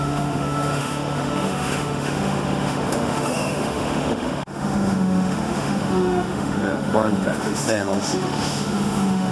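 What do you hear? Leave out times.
A concrete mixer truck's diesel engine running steadily while concrete is poured down its chute, with a reversing alarm beeping at an even pace through the first two-thirds.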